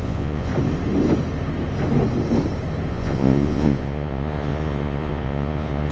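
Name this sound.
windshield wiper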